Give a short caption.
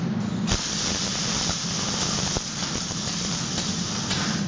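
Wire-fed (MIG) welding arcs of an automatic fence welding machine.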